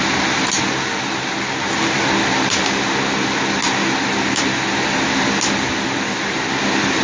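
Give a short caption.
Steady room noise, a hum and hiss like a fan running, with about nine small, sharp clicks and taps scattered through it.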